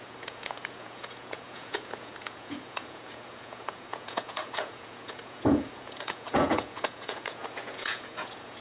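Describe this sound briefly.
Scattered plastic clicks and handling knocks from a Nikon SB-600 Speedlight flash being turned in the hands, its head tilted and rotated.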